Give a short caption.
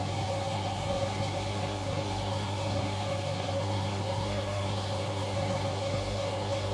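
CNC bridge saw running and cutting a stone slab with its diamond blade: a steady machine hum under a steady whine, with a hiss above.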